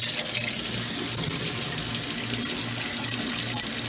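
Kitchen faucet running in a steady stream into a stainless steel sink.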